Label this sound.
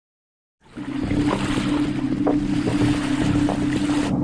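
boat engine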